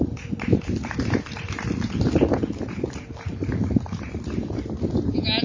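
Wind buffeting an outdoor microphone: an uneven, gusty rumble with irregular knocks.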